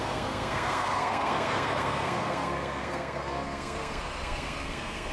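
A car driving past, its tyre and road noise swelling to a peak about one and a half seconds in and then fading away.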